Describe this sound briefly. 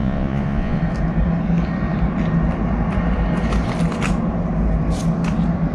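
Hands handling a plastic cash-binder pouch and banknotes: soft rustling with scattered sharp clicks.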